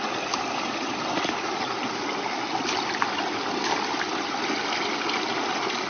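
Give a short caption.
Water streaming and trickling through gaps in a grass-and-bamboo barrier in a shallow canal, with an occasional splash from hands working in the water.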